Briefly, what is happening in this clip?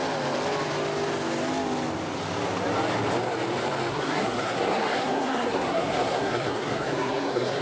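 A field of dirt late model race cars running laps, several V8 engines at high revs at once. Their pitches rise and fall as the cars accelerate down the straights and lift for the turns.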